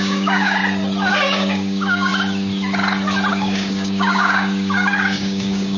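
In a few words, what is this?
turkey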